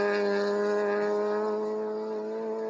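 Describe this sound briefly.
Rally car's engine held at high revs in one steady note.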